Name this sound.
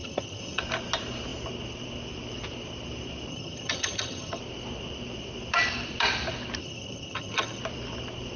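torque wrench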